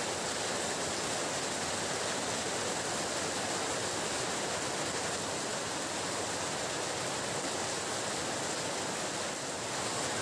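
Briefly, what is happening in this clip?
Heavy rain falling steadily: a dense, even hiss with small swells in loudness.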